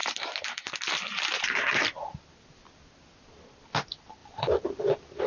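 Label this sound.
snack wrapper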